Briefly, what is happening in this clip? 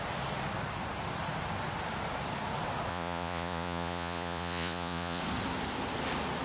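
Steady low rumbling background noise, with a few faint sharp clicks in the later part.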